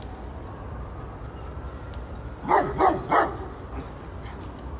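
A dog barking three times in quick succession, about halfway through.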